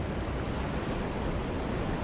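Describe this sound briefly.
Ocean waves on a beach heard from a distance.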